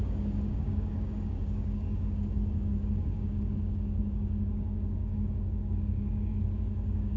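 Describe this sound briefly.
Engine powering a truck-mounted Acker PT-22 core drill rig on a GMC C6500, running steadily at idle.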